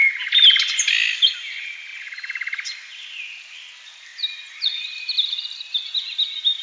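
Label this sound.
birds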